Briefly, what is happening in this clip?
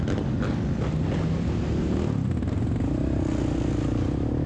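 Sport ATV engine running and revving on the move, its pitch rising and falling with the throttle, with other dirt bikes and quads riding alongside.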